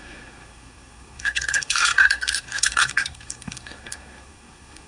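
Two die-cast metal toy cars clinking and clicking against each other as they are handled and stacked, a cluster of light clinks from about one and a half seconds in until about four seconds in.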